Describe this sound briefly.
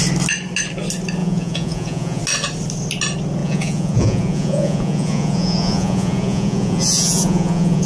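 Forks and utensils clinking against a plate and a metal cooking pot during a meal: a few short sharp clinks, over a steady low hum.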